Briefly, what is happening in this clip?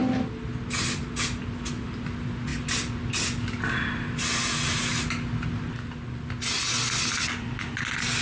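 MIG welder crackling in runs and short tacks as a steel patch is welded into a scooter frame at the engine-mount hole.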